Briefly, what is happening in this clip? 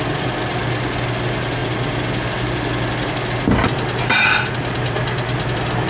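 Steady low machine hum, like a motor or fan running.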